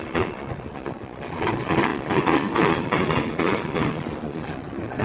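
CSX freight train's gondola cars rolling past, steel wheels clicking over rail joints in a steady repeating rhythm over a continuous rumble.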